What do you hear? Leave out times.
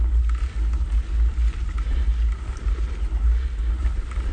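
Wind buffeting the microphone of a camera riding on a mountain bike on a dirt trail: a steady low rumble, with a few short clicks scattered through it.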